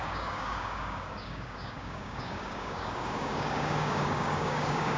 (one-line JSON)
{"title": "Morning traffic, Guilderland, New York USA - Morning Traffic Noise", "date": "2012-07-18 08:36:00", "description": "Morning traffic noise along Western Avenue, captured from a parking lot at the intersection of Ardsley Road in Guilderland, New York. With some radio sounds in the background.", "latitude": "42.69", "longitude": "-73.86", "altitude": "86", "timezone": "America/New_York"}